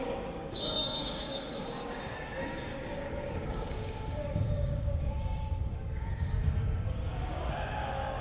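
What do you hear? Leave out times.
Live sound of a futsal match in a large sports hall: thuds of the ball on the parquet floor with players' voices, echoing in the hall.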